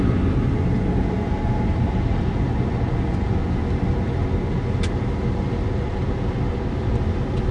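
Car driving on a wet road, heard from inside the cabin: a steady low rumble of engine and tyres, with one small click about four and a half seconds in.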